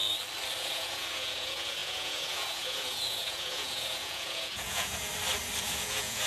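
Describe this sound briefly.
Small handheld angle grinder with a sanding disc running against a wooden bed rail: a steady high whine and hiss whose pitch wavers as the disc is pressed into the wood.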